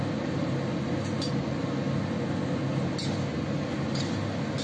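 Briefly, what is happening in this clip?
Steady hiss and hum of a stir-fry cooking in a wok on the stove.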